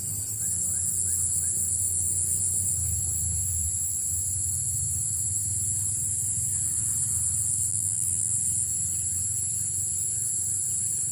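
Steady, high, finely pulsing insect chorus that grows louder about half a second in, over a low rumble.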